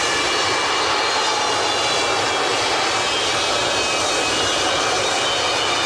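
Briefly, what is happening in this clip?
Antonov An-225 Mriya's six Progress D-18T turbofan engines running at low power as the aircraft taxis. A loud, steady jet whine of several high tones over a rushing roar, the tones drifting slightly in pitch.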